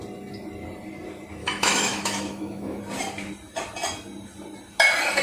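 A stainless-steel ladle knocks and scrapes against a steel oil container and a steel kadai as oil is ladled into the pan. There are a few separate clatters, the loudest about five seconds in.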